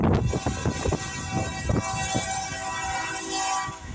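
Kansas City Southern diesel locomotive's air horn sounding one long blast of about three and a half seconds, which cuts off just before the end. Wind buffets the microphone throughout.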